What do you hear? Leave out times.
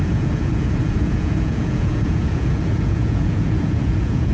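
Cabin noise inside a Boeing 757-200 on descent, heard from a window seat over the wing.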